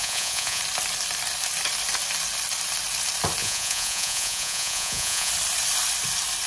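King prawns frying in hot oil with dried chilli: a steady sizzling hiss, with a few light knocks in the middle.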